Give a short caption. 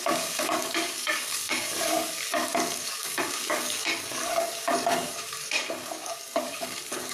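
Whole boiled eggs frying in hot oil in an aluminium pressure cooker.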